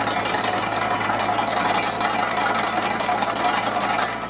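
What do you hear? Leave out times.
Deutz diesel engine of a Vermeer RT650 trencher running steadily while the hydraulic trencher boom is worked.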